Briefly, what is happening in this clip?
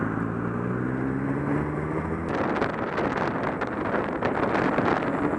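Motorcycle engine running under the rush of wind on the microphone.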